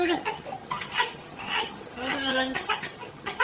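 A hungry four-month-old baby fussing and crying in short wailing cries, one at the start and another about two seconds in. Between the cries a thin plastic milk-storage bag crinkles as it is handled.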